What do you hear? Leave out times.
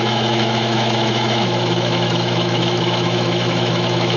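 920B toroid winding machine running steadily as it winds wire onto a toroid core.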